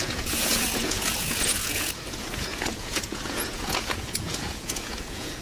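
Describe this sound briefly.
Mountain bike riding fast down a dirt trail: tyre noise and wind rush on the mic, with the chain and bike rattling and clicking over bumps.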